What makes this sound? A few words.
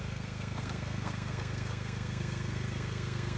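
lawn tractor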